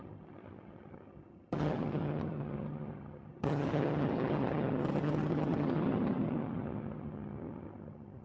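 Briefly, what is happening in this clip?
Aerial fireworks shells bursting in a display.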